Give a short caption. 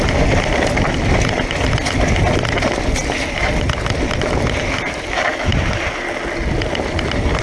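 Mountain bike riding fast downhill over a rough, dry dirt track: tyres crunching and the bike rattling, with wind rumbling on the microphone.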